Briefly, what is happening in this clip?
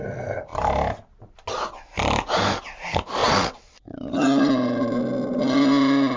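A sequence of animal calls.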